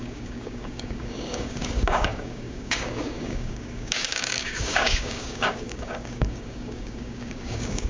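Plastic Lego Technic pieces handled and pressed together by hand: irregular small clicks and scrapes of plastic on plastic, over a steady low hum.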